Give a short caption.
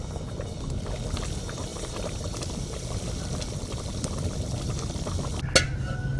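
A large pot of pumpkin soup boiling over a wood fire: a steady bubbling dotted with small pops.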